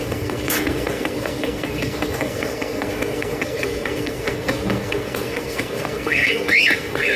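Caged young budgerigars: a run of light, quick ticks, then near the end a few loud, harsh squawks from a bird being handled.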